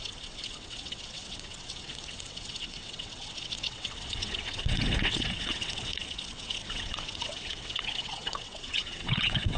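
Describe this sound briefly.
Water heard through an underwater camera: a steady fine crackling hiss.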